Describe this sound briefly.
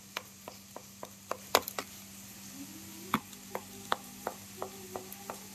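Knife sawing into a soft rolled sponge cake inside a cardboard box.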